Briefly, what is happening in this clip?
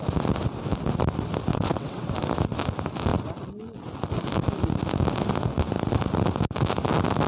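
Loud, continuous crackling noise from a faulty, distorted audio signal that buries a man's speaking voice.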